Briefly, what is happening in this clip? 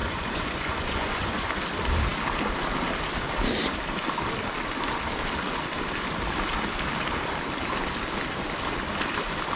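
Steady rush of running water.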